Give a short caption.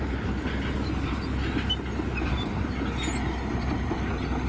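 Heavy diesel earthmoving machinery running steadily.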